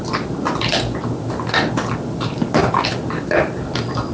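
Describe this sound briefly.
A Jindo-mix dog crunching and chewing a dried elephant-fish tail treat: faint, irregular crisp crunches.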